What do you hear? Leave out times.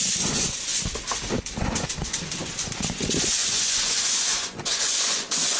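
Aluminum foil crinkling and rustling as a sheet is torn off the roll and pressed down over a baking dish, with an irregular crackle throughout.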